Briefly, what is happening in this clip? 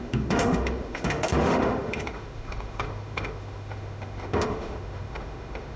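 Socket ratchet clicking in short runs as it turns a case puller's screw, drawing a chainsaw crankshaft and its half-seated main bearing into the crankcase half.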